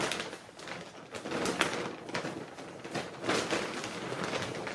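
Plastic mailer bag crinkling and rustling in irregular bursts as balls of yarn are lifted out and set down, dying away just before the end.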